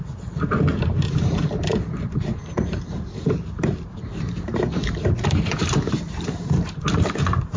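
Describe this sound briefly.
Screwdriver working the mounting screws of wall switches and the switches' metal yokes being worked loose: faint, irregular small clicks, scrapes and rattles of metal on metal and plastic.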